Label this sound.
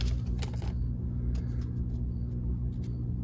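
trading cards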